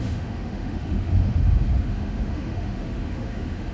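Low, steady rumble of road and engine noise inside a moving car's cabin.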